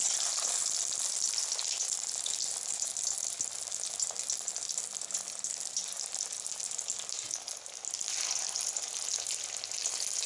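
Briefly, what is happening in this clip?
Masala-coated pieces of elephant foot yam deep-frying in hot oil.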